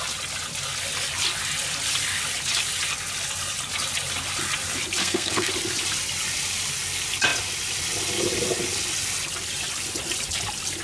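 Tap water running into a stainless-steel sink while a frying pan and plate are scrubbed with a sponge under the stream. There is a sharp clink of dishware about seven and a half seconds in.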